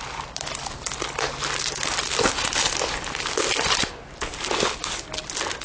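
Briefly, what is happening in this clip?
Pink cloud slime, made with instant snow, being stretched and squeezed by hand close to the microphone: an irregular run of crackles and sticky tearing pops.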